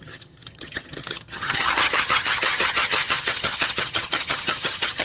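A sealed plastic MRE beverage bag holding water with instant coffee, creamer and sugar is shaken hard to mix it. It makes a rapid, even rattle of strokes that starts about one and a half seconds in.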